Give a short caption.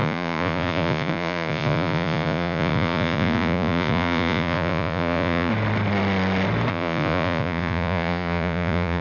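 Formula Student combustion race car's engine heard from the onboard camera, revving up and down repeatedly.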